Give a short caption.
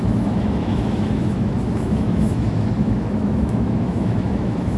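Steady low drone with a faint machine hum from a self-service car wash's high-pressure wand and pump, spraying water on a minivan.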